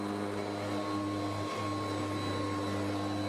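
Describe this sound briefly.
Kirby Heritage 2 upright vacuum cleaner running steadily while vacuuming carpet: an even motor hum with a high whine.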